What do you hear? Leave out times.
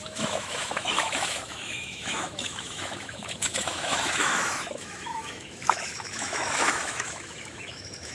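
Wet mud splashing and squelching in irregular bursts as a baby elephant is worked in a mud pool, with short high chirps and a few brief trills in the background.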